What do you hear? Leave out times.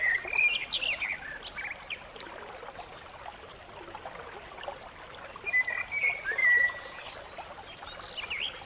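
Crackling and rustling from a great tit moving about in the dry nest material of its nest box as it settles over its eggs. The crackles come in short irregular bursts, several times, over a faint steady hiss.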